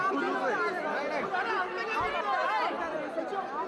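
Crowd chatter: many voices talking over one another at close range, with no single speaker standing out.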